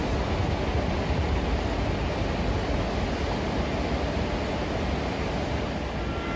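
A freight train's covered goods wagons rolling past at speed: a steady rushing rumble of wheels on the rails, heaviest in the low end, with no horn or separate clanks.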